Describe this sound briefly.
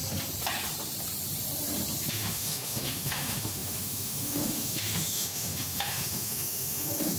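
Flat-plate blister packing machine running.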